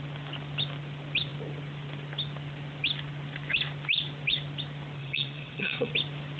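Newly hatched Black Rock × Old English Game cross chicks peeping: short, high peeps that fall in pitch, repeated irregularly and quickly, loudest around the middle.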